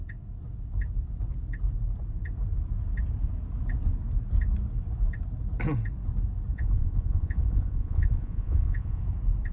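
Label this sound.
turn signal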